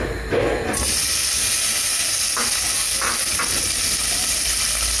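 Diced bacon frying in hot oil in a pot, the sizzle starting suddenly about a second in as it hits the oil and then holding steady. A few light knocks sound briefly in the middle.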